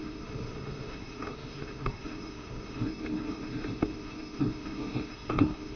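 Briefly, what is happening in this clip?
Steady low hiss from a trail camera's microphone.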